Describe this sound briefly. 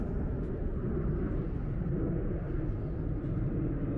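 Busy urban outdoor ambience: a steady low rumble with indistinct chatter of passers-by.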